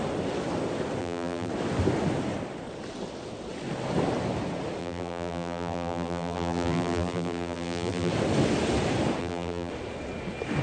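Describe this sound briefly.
Ocean surf.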